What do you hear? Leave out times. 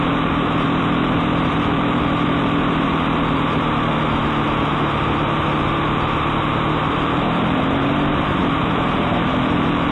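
Onboard motorcycle running along a road, its engine note sinking slowly and climbing again a few times as the rider eases off and gets back on the throttle, under loud, steady wind rush on the microphone.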